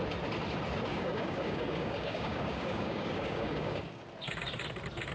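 A train running through the station: a steady, loud rumble with a rapid clatter of wheels on the rails. It fades out about four seconds in. Near the end, brighter chirping sounds take over.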